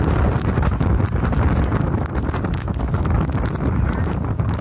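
Hurricane-force wind buffeting the microphone in loud, continuous gusts, with a heavy low rumble and many sharp crackles.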